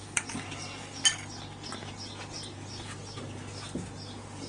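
Metal spoon clinking against a dish while scooping baby food: two sharper clinks in the first second and a half, then small ticks and scrapes.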